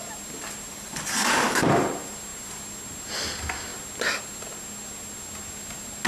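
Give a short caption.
A ferret hauling a mobile phone across a tile floor and up carpeted stairs: a handful of short knocks and scrapes of the phone against the floor and steps.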